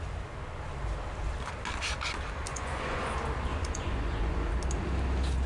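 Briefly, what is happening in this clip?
Handling noise at a workbench: a few light clicks and rustles as hands move over a bare laptop LCD panel, over a steady low hum.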